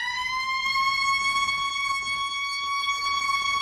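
Exaggerated comic crying wail: one long cry that rises in pitch and then holds a single high, steady note.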